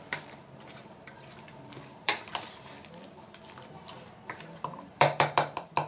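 Metal spoon scraping and clinking against a stainless steel bowl while thick marinated mutton is stirred; a few scattered clinks, then a quick run of louder clinks near the end.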